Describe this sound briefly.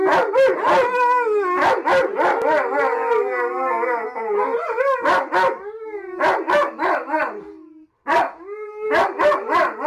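Two German Shepherd Dogs howling together. Their long howls overlap and rise and fall in pitch, with a few short pauses between bouts.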